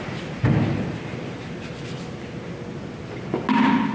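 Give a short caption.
Altar vessels being handled and rubbed at the altar after communion.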